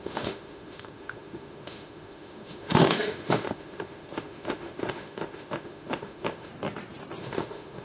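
Folding hand fan with wooden ribs waved quickly back and forth, making soft rhythmic flaps and swishes about two a second, with one louder rustling burst about two and a half seconds in.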